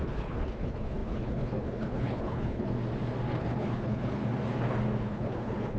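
Outboard engines of a WorldCat power catamaran running at speed, a steady low drone under the hiss of spray off the hull, with wind buffeting the microphone.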